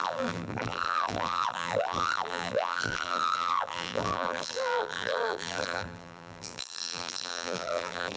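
A woman screaming over and over in high shrieks that rise and fall, dying down about five and a half seconds in to quieter gasping.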